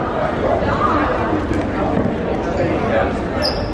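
A basketball bouncing on a hardwood gym floor, two thuds about two seconds apart, over steady chatter of voices in the gym.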